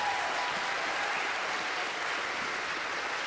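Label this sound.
audience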